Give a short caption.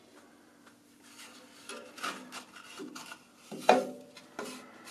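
Bandsaw cutting through a thick wooden block, its noise changing in pitch and tone as the curved cut is fed through, with two brief dips.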